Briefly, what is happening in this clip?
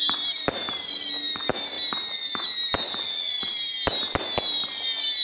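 Fireworks going off in quick succession.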